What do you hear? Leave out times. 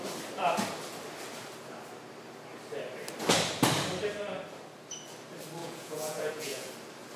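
Aikido breakfalls on a padded dojo mat.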